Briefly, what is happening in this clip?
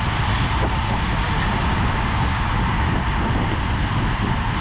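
Steady wind rush buffeting a GoPro's microphone on a bicycle at race speed, heavy and even throughout, with a thin steady whine running through it.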